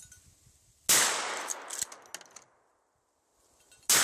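Two 12-gauge shotgun shots firing slugs, about three seconds apart, each ringing out and fading over a second or so.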